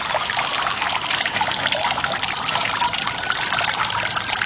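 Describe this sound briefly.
Water splashing and trickling steadily from a tiered garden fountain.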